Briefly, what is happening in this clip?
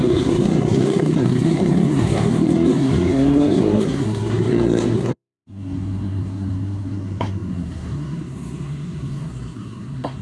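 Old diesel excavator engine labouring, its pitch rising and falling over and over as it strains on a slope it is too weak to climb.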